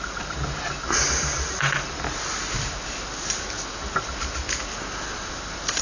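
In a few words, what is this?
wire welder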